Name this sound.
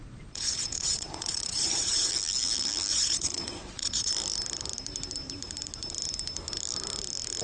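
fishing reel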